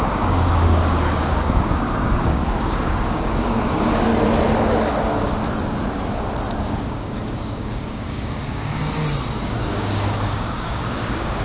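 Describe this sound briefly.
Road traffic: cars and taxis driving past on a city street, a continuous rumble of engines and tyre noise.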